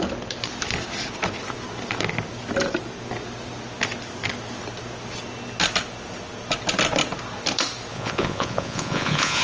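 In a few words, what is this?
food processor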